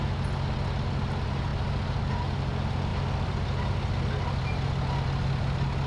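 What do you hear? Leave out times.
Heavy truck engine idling steadily, a low even hum.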